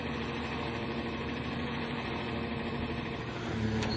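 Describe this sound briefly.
Lodal EVO garbage truck's engine running, its pitch shifting up and down.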